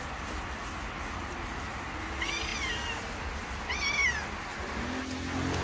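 Hungry stray cat meowing for food: two short, high meows about a second and a half apart, each rising then falling in pitch, with a faint one at the start, over a steady low traffic rumble.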